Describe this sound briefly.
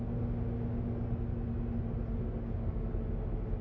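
Volvo B7TL double-decker bus heard from on board while driving: its engine and drivetrain note rises in pitch several times in steps over a steady low rumble.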